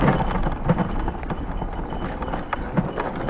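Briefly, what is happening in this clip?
Tyres of a Daymak electric bike crunching and knocking over loose rock and gravel while climbing a stony slope, an irregular run of cracks and bumps over a steady low rumble.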